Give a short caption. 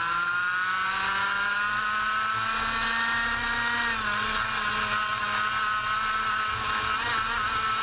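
Racing kart's two-stroke engine at full racing pace.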